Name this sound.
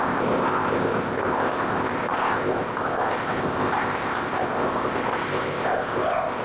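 ice skates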